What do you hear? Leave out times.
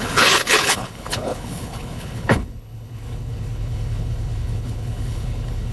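Clattering and rustling as things in a pickup cab are handled.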